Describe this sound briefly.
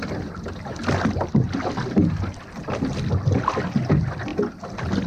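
Woods Bee rowing boat being rowed on the open sea: wooden oars splashing and knocking irregularly in the water and rowlocks, with the sea washing past the hull. Wind rumbles on the microphone throughout.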